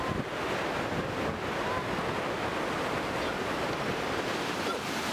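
Steady, loud rush of river rapids, white water pouring over rocks in a gorge.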